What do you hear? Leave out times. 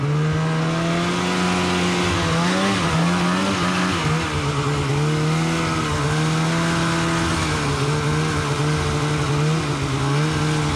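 Polaris Pro RMK 800 snowmobile's two-stroke twin engine running under way, heard from the rider's seat.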